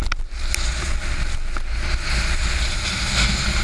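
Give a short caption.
Wind buffeting a pole-mounted action camera's microphone as a snowboard runs downhill, with the board's edges scraping and hissing over the snow.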